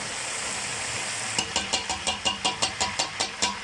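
Hot oil sizzling steadily around a whole chicken deep-frying in a pot. From about one and a half seconds in, a fast, even ticking of about six ticks a second runs over it and stops just before the end.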